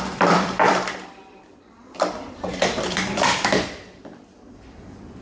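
Plastic sport-stacking cups clacking against each other and the mat as three stacks of three are built up and taken down at speed. The clacks come in two quick runs of about a second each, the second starting about two seconds in.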